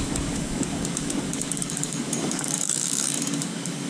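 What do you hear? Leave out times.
Small aluminium fishing boat sitting on lightly rippled open water.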